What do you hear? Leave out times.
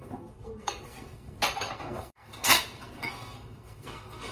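Ceramic dishes and bowls clinking and knocking as they are picked up, stacked and set down on a stainless steel counter, in irregular clatters with a few louder knocks, over a steady low hum.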